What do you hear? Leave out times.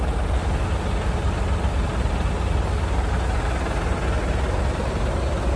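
Heavy truck engines running with a steady low rumble.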